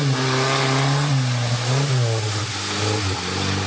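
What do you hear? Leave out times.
Suzuki Vitara 4x4's engine revving hard as it ploughs through deep mud with its wheels spinning. The engine note wavers up and down and falls overall.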